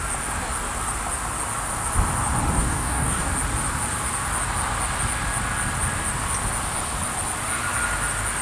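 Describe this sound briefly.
Outdoor rural ambience: wind rumbling on the microphone, gusting a few times, over a steady high-pitched trill of insects.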